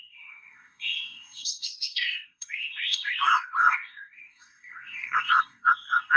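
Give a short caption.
White-rumped shama (murai batu) singing in full voice: a varied run of rising and falling whistles and quick trills, in phrases separated by brief pauses.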